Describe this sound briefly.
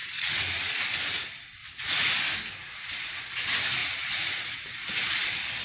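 K'Nex roller coaster train's plastic wheels running along the plastic tubing track: a rushing rattle that swells and fades in waves as the train goes through the drops and turns.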